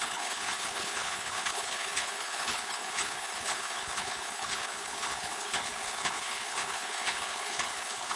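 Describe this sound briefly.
Handheld power tool running steadily against a rusted screw in the lid of a 19th-century cast iron coffin, its motor whine mixed with a loud hiss of metal being worked.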